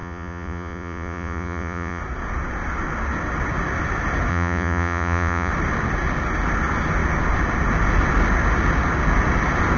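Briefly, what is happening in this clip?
Rushing wind and road noise from a street motorcycle ridden on a paved highway, picked up by a GoPro riding along.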